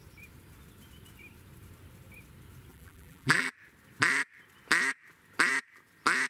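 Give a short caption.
Live decoy hen duck quacking.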